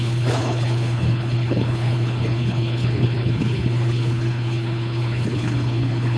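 Steady low drone of a fishing boat's engine running at an even speed.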